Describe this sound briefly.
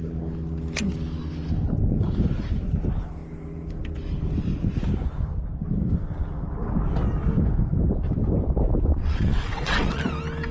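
Electric bow-mounted trolling motor running with a steady hum, under uneven wind rumble on the microphone. A few sharp clicks stand out.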